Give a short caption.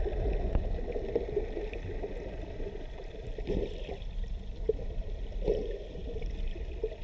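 Underwater sea sound picked up by a camera: a steady rush of water and gurgling with a low rumble.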